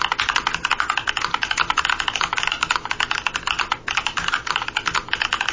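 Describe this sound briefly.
Fast, continuous typing on a Keychron K4 mechanical keyboard fitted with lubed, filmed Gateron Black Ink v2 linear switches and DSA PBT keycaps on a stainless steel plate, in a tape- and foam-modded case.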